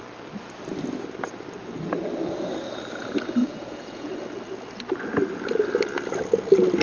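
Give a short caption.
Underwater sound picked up through a camera housing: scattered sharp clicks and crackles over a low hiss.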